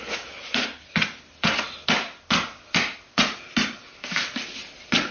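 A snow boot held upside down and banged over and over to knock out anything inside it. It gives a dozen or so sharp knocks at about two a second.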